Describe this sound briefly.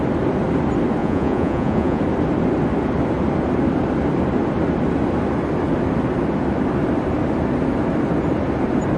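Steady jet airliner noise in flight: an even, unbroken rushing drone, heavy in the low end.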